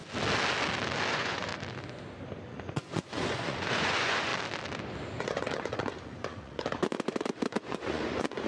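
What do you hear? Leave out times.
Aerial fireworks display.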